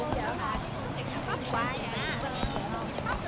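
Outdoor ambience of birds chirping in many short, quick calls, with indistinct voices of passers-by. A single sharp knock comes just before the end.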